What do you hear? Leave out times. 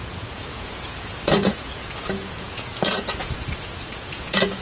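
Kitchen utensil knocks and taps: about seven sharp, irregular strikes.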